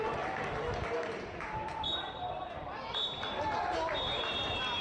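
Referee's whistle blown three times, two shorter blasts and a longer last one, signalling full time, over players' voices calling on the pitch.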